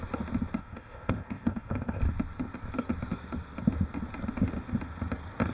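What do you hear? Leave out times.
Mountain bike rolling over rough ground.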